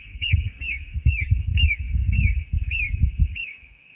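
Alpine marmot alarm whistles: a run of about ten short, high, falling notes, two or three a second and spacing out slightly, the call marmots give when a ground predator such as a fox is about. Low thuds sound underneath.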